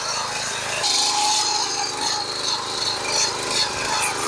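Small power weeder's engine running steadily under load as its front rotary tines churn the soil and a rear ridging attachment earths up a furrow; it grows louder about a second in.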